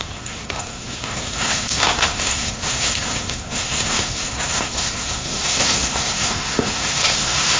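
Bubble wrap and packing tape crinkling as they are handled and cut open with scissors, with scattered sharp snips and crackles, loudest about one and a half seconds in.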